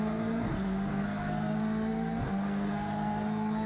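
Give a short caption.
BTCC touring car's turbocharged four-cylinder engine, heard from inside the cabin, accelerating hard.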